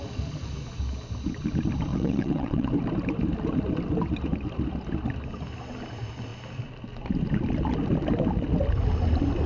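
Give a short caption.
Scuba diver breathing through a regulator underwater: a short hissing inhale.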